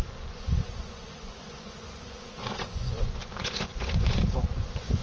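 Honeybees, apparently European dark (black) bees, buzzing as they crowd and fly about a hive entrance. The buzzing swells for a while about two and a half to four seconds in.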